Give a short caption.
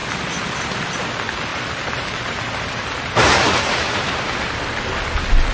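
Steady rain-like hiss.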